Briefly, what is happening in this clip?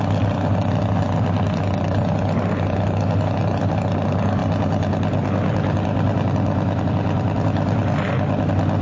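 Mega truck engines running hard.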